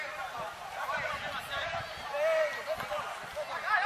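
Spectators' voices talking and calling out beside a football pitch, one voice loudest a little past halfway.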